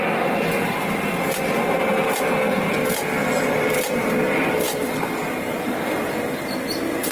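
Knife cutting zucchini against a small cutting board: six sharp knocks, about one a second, then a pause before the last one. A steady hiss runs underneath.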